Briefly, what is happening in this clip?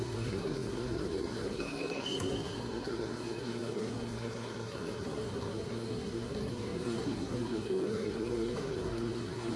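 Y81T scrap metal baler's hydraulic power unit running: the electric motor and hydraulic pump give a steady hum with two clear tones, rising several times into louder, rougher stretches.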